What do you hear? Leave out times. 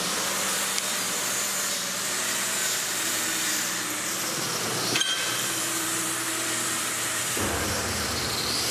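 Power tools running steadily in a school metal and wood shop, a continuous mechanical noise with a high whine that dips and recovers a few times.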